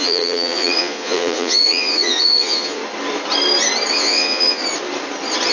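Birds singing: repeated whistled phrases of several notes each, stepping and gliding in pitch, over a faint steady hiss.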